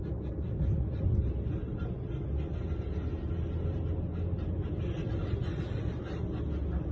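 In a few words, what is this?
car road noise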